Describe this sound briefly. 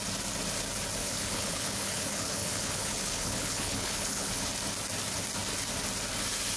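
Beef mince patties sizzling in a hot non-stick frying pan: a steady, dense hiss like rain.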